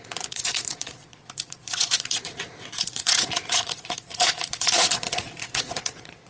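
Foil wrapper of an Upper Deck hockey card pack crinkling and tearing as it is ripped open by hand, in a run of irregular crackly bursts, the loudest about three and a half to four and a half seconds in.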